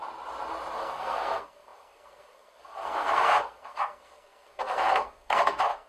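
Knife blade drawn through a leather hide along a steel ruler, a rasping slice repeated in four strokes: a long first cut of about a second and a half, then three shorter ones, the last two close together.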